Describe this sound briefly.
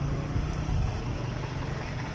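A motor vehicle's engine idling.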